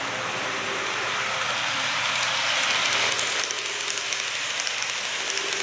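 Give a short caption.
N-scale KATO KiHa 181 series model train running on the track.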